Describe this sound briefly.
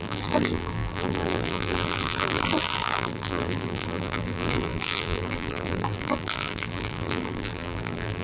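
Pigeons pecking mixed seed from a feed trough: an irregular patter of beak taps and clicks on the trough and grain.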